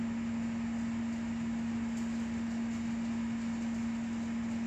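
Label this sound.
hum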